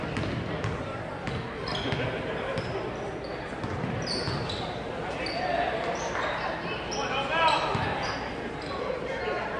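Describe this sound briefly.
Basketball dribbling on a hardwood gym floor, with brief high squeaks of players' shoes, over a steady murmur of crowd voices echoing in a large gym.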